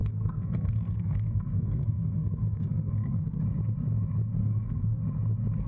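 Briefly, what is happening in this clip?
Steady low rumble of wind buffeting the microphone of a camera on a racing bicycle riding in a pack, mixed with tyre noise on a dirt road. A few faint clicks come through.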